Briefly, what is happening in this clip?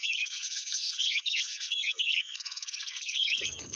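Budgerigars chirping and chattering without a break, a dense mass of high, quick calls, with a few dull knocks scattered through.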